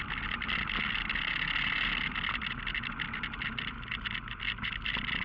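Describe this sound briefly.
ATV engine running under way on a muddy trail.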